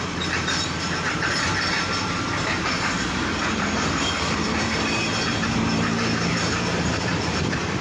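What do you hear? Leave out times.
Road traffic noise: a heavy truck pulling a low-bed trailer loaded with a tracked excavator runs along the road, with other vehicles passing. The noise is loud and continuous.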